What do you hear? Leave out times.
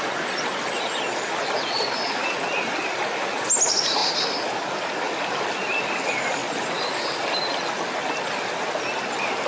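Steady rush of running water with small birds chirping throughout.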